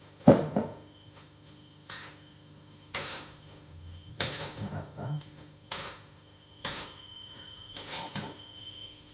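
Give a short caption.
A metal spoon scrapes and knocks against an aluminium rice-cooker pot and a wok as cooked rice is scooped in and stirred, giving a dozen or so sharp clinks spread through.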